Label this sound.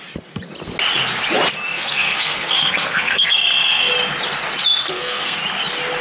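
birds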